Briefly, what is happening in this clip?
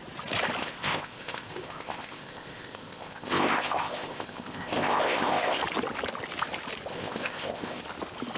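Shallow creek water splashing and sloshing in irregular bursts as someone in waders steps through it and kneels in the mud.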